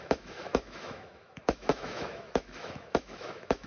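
Aerial firework shells bursting in quick succession, with about seven sharp reports in four seconds. Each report is followed by echo and the fizz of burning stars.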